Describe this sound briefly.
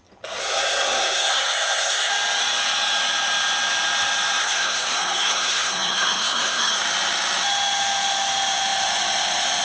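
Chainsaw running flat out with a steady, high whine while cutting into a large log.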